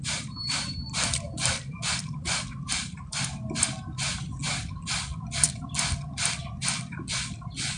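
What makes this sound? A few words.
spray bottle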